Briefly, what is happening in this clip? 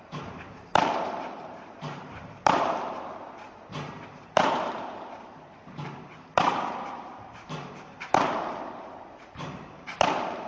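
Padel balls fed by a Spinfire ball machine and struck back with a padel racket.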